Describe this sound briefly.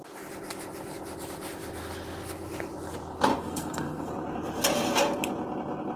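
Steady hum of a toaster oven's convection fan running.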